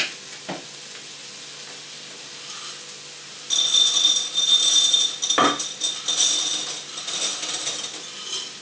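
Dry pasta poured from a glass jar into a slow cooker pot, a loud rattling pour lasting about five seconds that starts about four seconds in. Before it come a few sharp clinks of the jar, and there are single knocks during the pour and near the end.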